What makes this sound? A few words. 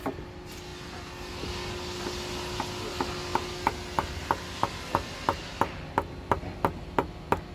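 chisel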